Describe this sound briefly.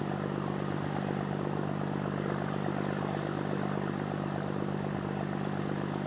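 A ship's engine running steadily: a constant low drone that holds the same pitch and level throughout.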